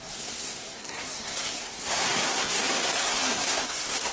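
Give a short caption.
Crinkle-cut kraft paper shred rustling and crackling in irregular handfuls as it is tucked around bars of soap in a cardboard shipping box.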